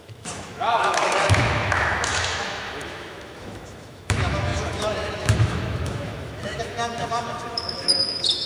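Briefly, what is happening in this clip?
A basketball bouncing repeatedly on a hardwood court, with players shouting to each other in louder bursts several times.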